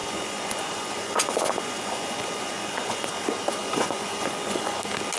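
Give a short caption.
Small plastic parts of a Nendoroid figure being handled.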